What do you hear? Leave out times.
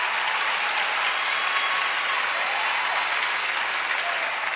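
Theatre audience applauding steadily.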